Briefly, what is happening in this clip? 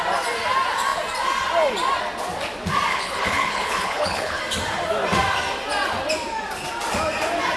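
Basketball bouncing repeatedly on a hardwood gym floor during play, over steady crowd chatter in a large gymnasium.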